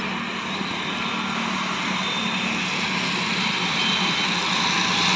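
Steady engine drone with a low hum, slowly growing louder.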